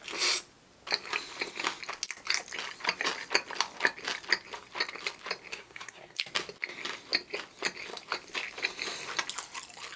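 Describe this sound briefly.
Crunching and chewing of a seasoned fried chicken drumstick: the crisp coated skin crackles between the teeth in dense, irregular crunches.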